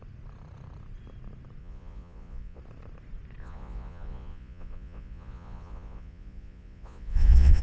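Domestic cat purring steadily, close by. Near the end there is a brief loud bump.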